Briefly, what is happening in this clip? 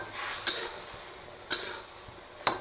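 Metal spatula scraping and clacking against a steel wok as eggplant pieces are stirred, over a steady sizzle of the frying food.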